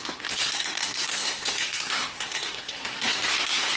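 Plastic MRE flameless-heater bag and food pouch crinkling and rustling in the hands as the pouch is pushed into the bag, in irregular bursts of crackles.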